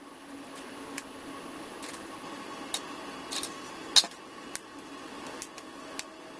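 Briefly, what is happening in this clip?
Metal pin curl and duckbill hair clips clicking as they are unclipped and taken out of set hair.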